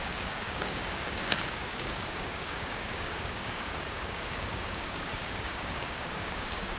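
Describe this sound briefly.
Crumpled plastic cling film slowly unfolding on its own, giving a steady fine crackle that sounds like rain, with scattered sharper ticks.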